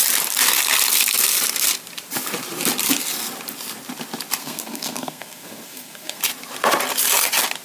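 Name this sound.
tissue paper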